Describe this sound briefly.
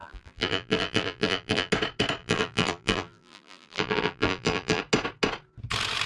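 Workshop work under a car on a lift.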